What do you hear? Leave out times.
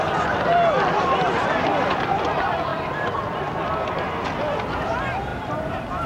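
Many people's voices shouting over one another, high and strained, with a steady low rumble of noise beneath, as a crowd runs from a rolling dust cloud.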